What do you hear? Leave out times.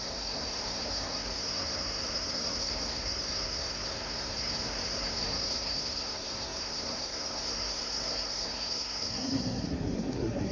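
Cummins X15 inline-six diesel in a Kenworth W900L idling steadily, with a steady high whine over the engine note.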